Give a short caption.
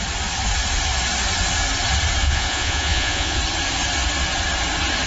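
Terrier steam tank locomotive approaching slowly in the distance under a steady hiss.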